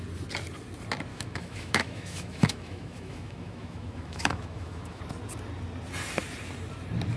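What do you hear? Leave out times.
Irregular plastic clicks, taps and scrapes as parts of an Epson ink-tank printer's paper-feed mechanism are handled and fitted back in place.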